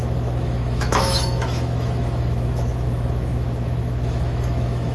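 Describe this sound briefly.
Knife blade knocking on a plastic cutting board in single, irregularly spaced chops as an onion is cut into chunks, over a steady low hum.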